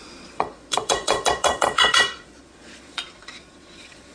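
A kitchen utensil rapped quickly against a dish, about ten sharp ringing clinks in a second and a half after a single knock, as a quarter cup of sour cream is knocked out into the salad dressing.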